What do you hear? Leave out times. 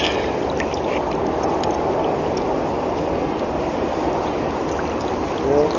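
Steady low rushing of estuary water around a wading angler.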